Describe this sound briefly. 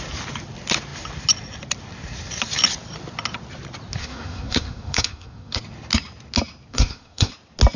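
A screwdriver or pick working at the old front axle knuckle seal of a Kubota L3830 to collapse it and peel it out of its bore: scattered sharp metal clicks.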